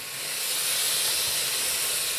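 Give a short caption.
Narrow-gauge steam locomotive NM25 blowing steam from its open cylinder drain cocks as it moves off slowly.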